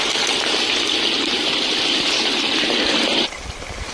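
A small stream trickling steadily. It cuts off abruptly near the end, leaving only a fainter background.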